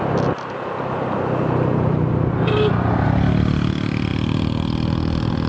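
Motorcycle engine pulling under load as the bike accelerates. Its sound drops briefly about half a second in, then builds over the next couple of seconds and runs on steadily.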